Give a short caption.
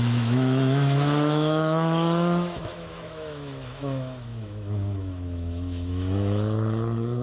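Volkswagen Polo slalom car's engine revving up and dropping back again and again as it weaves between cones.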